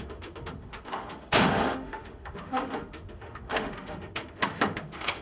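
A loud bang from the metal livestock trailer about one and a half seconds in, then several smaller knocks and a run of light clicks and clatter.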